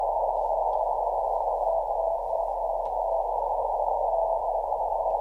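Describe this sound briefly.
Weak, slow Morse code on a shortwave receiver: a faint tone keyed on and off in short dashes, barely above a band of hiss shaped by the narrow CW filter. The signal is down in the noise and hard to copy.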